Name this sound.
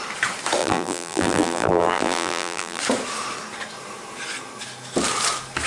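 plastic wrap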